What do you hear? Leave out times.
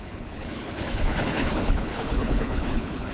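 A Union Pacific double-stack container train passing at track speed.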